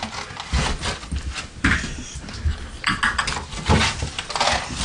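Handling noise from a cardboard cereal box: rustling with scattered light knocks and clicks, a quick run of them about three seconds in.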